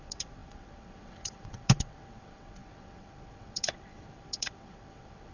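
A handful of separate computer mouse clicks and keyboard key presses, several coming as quick pairs of clicks, the loudest about one and a half seconds in with a dull knock beneath it.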